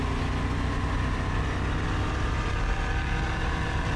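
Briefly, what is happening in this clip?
Chevrolet Blazer's V8 pulling at full throttle from a standing start, its pitch climbing slowly and steadily through a long run.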